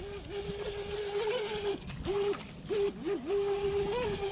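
A SprintJet micro RC jet boat's 2435 4800kv brushless motor, running on a 2S battery, gives a steady high whine. Its pitch dips briefly several times as the throttle is eased and opened again, over the hiss of the boat's wake.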